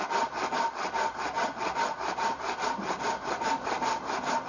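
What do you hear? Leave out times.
Hand saw with freshly sharpened teeth cutting through a thick block of wood.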